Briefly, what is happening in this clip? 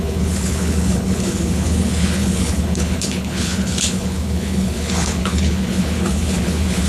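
A comb drawn through long hair close to the microphone: repeated scratchy strokes and small clicks.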